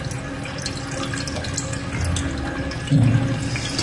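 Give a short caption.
Washing machine waste water running and splashing into a floor drain.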